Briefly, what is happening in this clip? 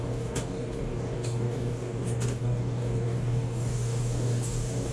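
Steady low machine hum in a machine shop.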